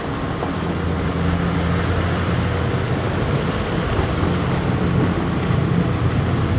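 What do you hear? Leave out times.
Cat 163H motor grader's diesel engine running steadily under load as the grader drives past, with its blades scraping solid ice and compacted snow off the road.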